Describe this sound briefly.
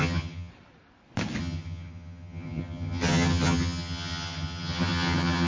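Aerial firework shells bursting: a series of sharp bangs.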